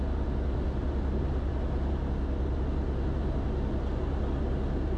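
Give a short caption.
Airbus H125 (AS350 B3e Esquilo) helicopter running, a loud, steady deep drone of rotor and turbine noise with no change in pitch or level.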